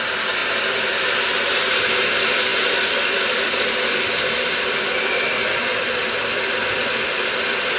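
BR Standard Class 8 steam locomotive No. 71000 'Duke of Gloucester' standing with steam blowing off from the top of its boiler: a steady, loud hiss, the sign of its safety valves lifting with the boiler at full pressure.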